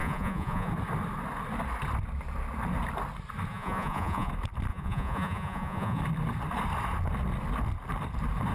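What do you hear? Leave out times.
Steady rush of wave water and wind over a stand-up paddleboard surfing a breaking wave, picked up by a camera mounted on the board, with low wind buffeting on the microphone.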